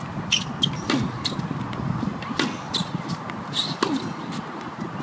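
Tennis racket striking the ball three times, about a second and a half apart, with lighter taps in between.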